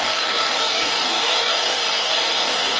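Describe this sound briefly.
Grizzly G0752 metal lathe running under CNC control, its spindle turning while the carbide insert takes an automatic rough profiling pass along the bar.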